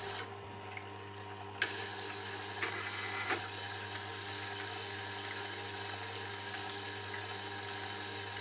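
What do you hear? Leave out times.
Tormek T8 wet sharpener running with a steady low hum and hiss.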